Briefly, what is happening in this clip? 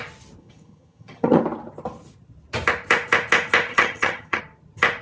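Kitchen knife cutting cucumbers on a wooden cutting board: a few separate knocks as the ends are trimmed off.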